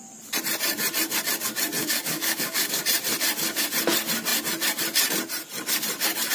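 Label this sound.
hand saw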